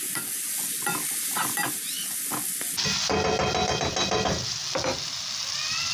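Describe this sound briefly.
Chopped vegetables and tomatoes sizzling in hot oil in a kadai while a spoon stirs them, scraping and tapping against the pan.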